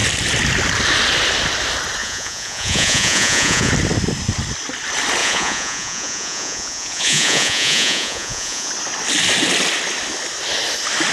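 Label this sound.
waves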